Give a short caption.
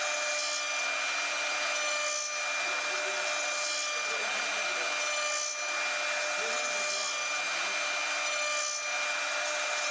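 Multi-spindle CNC wood-carving lathe cutting wooden furniture legs: the router spindles whine at a steady pitch over the hiss of the cutters chipping the wood.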